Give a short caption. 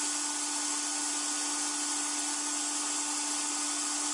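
A dust-extraction vacuum and an air-abrasive unit running.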